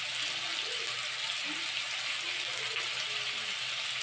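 Potato and kohlrabi pieces with sliced onion sizzling steadily in hot oil in a steel kadai, with a few faint ticks.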